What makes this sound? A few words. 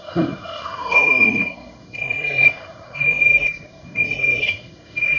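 washing machine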